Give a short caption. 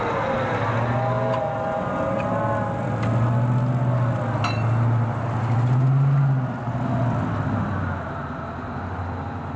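M2A3 Bradley Fighting Vehicle's turbocharged diesel engine running as the tracked vehicle drives off over mud.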